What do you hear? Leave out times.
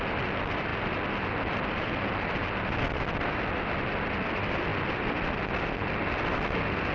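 Medium-wave AM reception on 954 kHz through an Airspy HF+ Discovery software-defined radio: a steady hiss of static broken by frequent crackles, with the weak distant station buried in the noise.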